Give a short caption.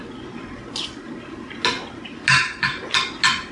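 Metal fork clinking and scraping against a ceramic bowl as it picks up ground beef.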